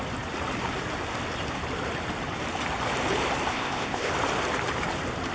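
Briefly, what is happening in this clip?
Steady rushing wash of harbour water against concrete breakwater blocks as a large container ship passes close by, with a faint steady hum underneath.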